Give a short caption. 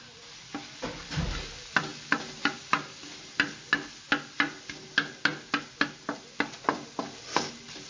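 Wooden spatula scraping and knocking against a metal wok as scrambled eggs with onion are stirred and broken up, over a faint sizzle of frying.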